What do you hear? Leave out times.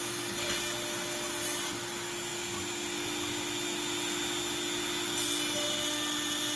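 CNC router spindle cutting 1/2-inch MDF while dust collection draws air through the brush dust shoe: a steady whine over a rushing hiss.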